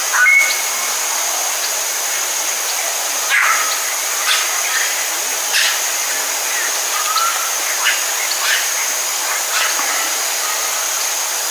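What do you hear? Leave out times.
Short, scattered bird calls, about half a dozen brief chirps, over a steady high-pitched insect drone.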